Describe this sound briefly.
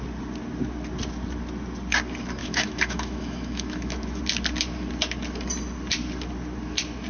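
A new oil pressure sending unit being screwed in by hand: irregular small metallic clicks and scrapes as the brass body is turned on its threads, over a steady low hum.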